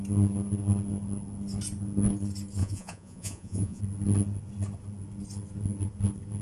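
Metal tongs clinking and knocking against a stainless steel bowl and stockpot as chunks of carrot and corn are lifted and dropped into the pot, several irregular clinks. A steady low hum runs underneath.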